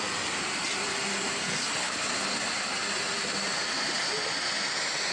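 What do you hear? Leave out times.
Topex 44E106 mini butane torch.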